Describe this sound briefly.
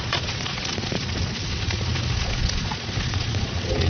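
Burger patties and sliced onions sizzling on a cast iron griddle.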